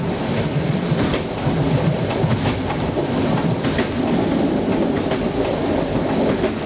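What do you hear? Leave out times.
Passenger train's wheels running along the track: a steady rolling rumble with scattered clicks as the wheels pass over rail joints.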